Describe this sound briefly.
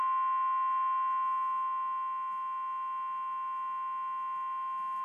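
Weather-radio emergency alert tone: one long, steady, unbroken beep near 1 kHz. It announces a National Weather Service flash flood warning that is about to be read out.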